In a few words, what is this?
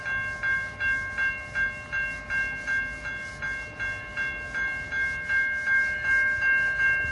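crossing bell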